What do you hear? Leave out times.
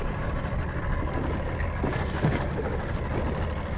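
Steady low rumble of the fishing boat's engine idling, with wind noise.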